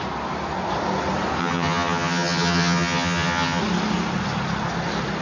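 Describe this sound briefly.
Road traffic passing on a city street: the sound swells and fades as vehicles go by.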